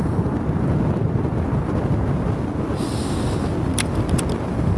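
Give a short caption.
Wind buffeting a camcorder's microphone: a steady, fluctuating low rumble.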